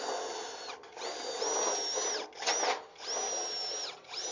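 Power drill driving a sheet-metal cutting attachment through sheet steel: a high motor whine over rasping cutting chatter, dropping out briefly several times and starting again.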